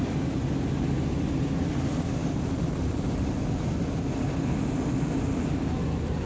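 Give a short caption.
A light helicopter's engine and rotors running steadily in flight, heard from inside the cabin as a loud, even drone with a low hum.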